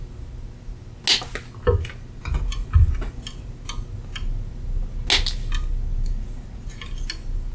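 Small wire cutters snipping the tinned ends off stranded wires: two sharp snips about four seconds apart, with faint clicks from handling the wire and tool in between.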